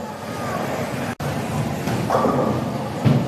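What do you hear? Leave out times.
Bowling alley noise: the steady rumble of balls rolling on the wooden lanes, with several sharp knocks and background voices.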